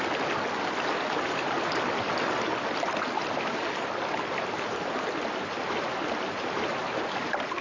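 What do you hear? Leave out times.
A stream flowing.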